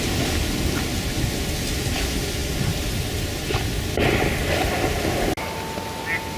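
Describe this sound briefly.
Duck quacking.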